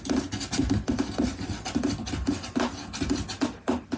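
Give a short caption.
Close, irregular rustling and crinkling of clear plastic wrapping, with rubbing and scratching, starting suddenly and going on in uneven bursts.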